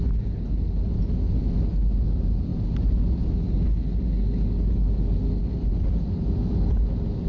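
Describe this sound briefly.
Cabin noise of an Airbus A320 airliner near landing: a steady, loud, deep rumble of engines and rushing air, with a steady hum over it.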